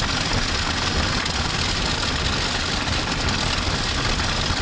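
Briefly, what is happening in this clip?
Electric guitar and bass guitar dragged on ropes over wet asphalt, their pickups recorded through line, together with drum shells scraping along the road: a loud, steady, dense scraping noise with a heavy low end.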